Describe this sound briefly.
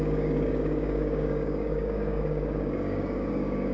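Kubota B2601 compact tractor's three-cylinder diesel engine running steadily.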